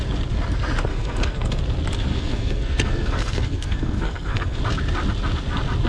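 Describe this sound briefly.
Wind buffeting the microphone of a camera riding along on a mountain bike, with scattered clicks and knocks from the bike rolling over the dirt trail.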